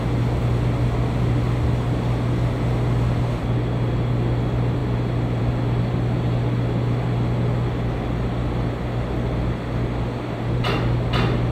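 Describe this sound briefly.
A steady low machine hum.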